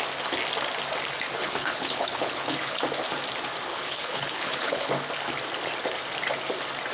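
Potato wedges deep-frying in hot oil in a frying pan: a steady soft sizzle with small scattered pops. The oil has gone a little quiet because the cold raw potatoes were just added and have cooled it.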